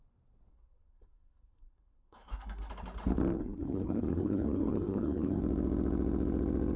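2017 Aprilia Tuono V4 1100 Factory's 65-degree V4 engine being started: the electric starter cranks for about a second, the engine catches with a sharp blip of revs, then settles into a steady idle.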